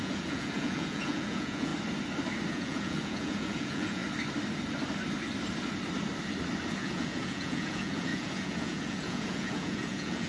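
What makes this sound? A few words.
freight train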